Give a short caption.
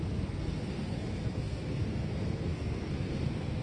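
Loud, steady rushing noise with a flickering low rumble, unbroken and without any distinct events, like wind and surf.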